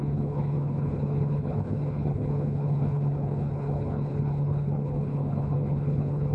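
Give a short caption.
Yamaha 9.9 hp two-stroke kicker outboard running steadily at wide-open throttle, pushing a loaded 17-foot boat, with an unchanging drone.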